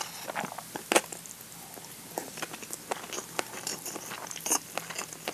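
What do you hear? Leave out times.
Close-miked chewing of a mouthful of food.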